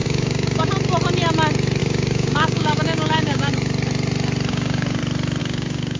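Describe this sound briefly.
Small engine-driven water pump running steadily, pumping a pond out through its outlet pipe.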